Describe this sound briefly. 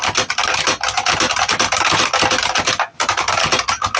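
Fast typing on an IBM Model M keyboard.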